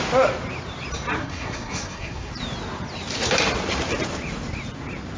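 Birds chirping outdoors: scattered short chirps and a few falling whistled notes, with a quick even series of chirps about three and a half seconds in. A brief louder rush of noise comes about three seconds in.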